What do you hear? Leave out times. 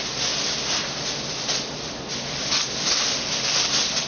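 Spray foam hissing from an aerosol can as it is dispensed into gaps around a packed machine.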